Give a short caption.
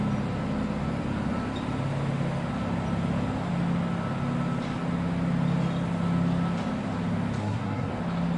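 Stationary E656 electric locomotive humming steadily with its onboard auxiliary machinery running, a deep wavering drone with a faint steady whine above it.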